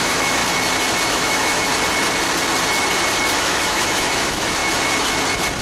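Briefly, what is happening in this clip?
Loud, steady din of a cargo ship's engine room with its diesel machinery running, among it STX-built MAN diesel generator engines, with a steady high whine on top.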